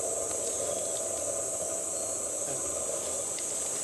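Steady forest ambience: a constant high-pitched hiss-like drone over a low rustling haze, heard while walking through leafy undergrowth.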